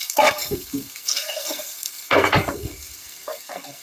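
French fries being stirred in a metal pan on a gas stove to reheat them: several short bursts of scraping and clatter, the loudest about two and a half seconds in.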